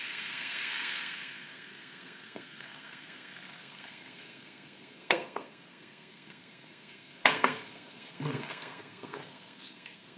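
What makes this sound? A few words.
soda fizz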